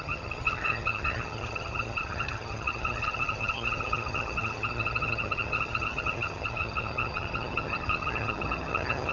Sound effects > Animals
Birds and frogs
birds, forest, frogs, nature, toads